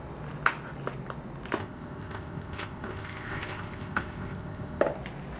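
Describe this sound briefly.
Plastic wrapping rustling and crinkling as it is pulled off a keyboard box, with a few sharp crackles and knocks from the box being handled, over a steady low hum.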